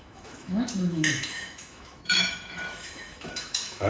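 Eating utensils clinking against dishes as people eat. There are a few sharp clinks with a short ring, the loudest about two and a half seconds in.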